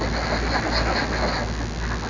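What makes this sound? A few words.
hose spray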